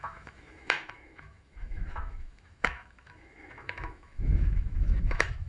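Hands working a metal retaining ring onto a rubber tie rod end boot: three sharp metallic clicks, with low rumbling handling noise in between.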